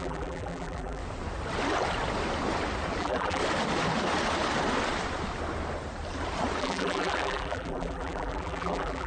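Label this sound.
ocean waves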